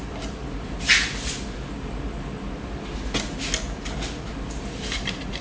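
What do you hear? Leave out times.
Light wooden knocks and clicks from wooden bar clamps and small wooden blocks being set against the braces of a guitar top.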